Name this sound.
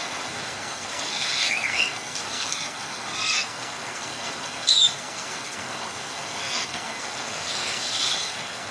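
parrot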